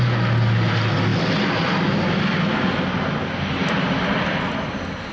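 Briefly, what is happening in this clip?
Airbus A400M's four TP400-D6 turboprop engines and propellers droning as the aircraft flies past overhead.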